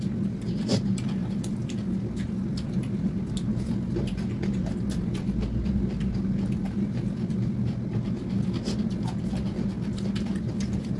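Close-up eating sounds: wet chewing and mouth clicks as rice and pork trotters are eaten by hand, with fingers mixing rice against steel plates. Many small irregular clicks run over a steady low hum.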